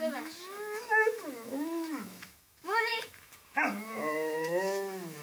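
Siberian husky vocalising in long, wavering calls that rise and fall in pitch, four in a row, the last two seconds long.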